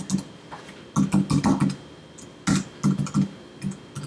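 Typing on a computer keyboard: quick keystrokes in three or four short bursts, with brief pauses between them.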